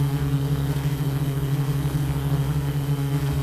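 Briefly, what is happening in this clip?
Tarot 680 Pro hexacopter's six electric motors and propellers running in a steady, even hum in flight.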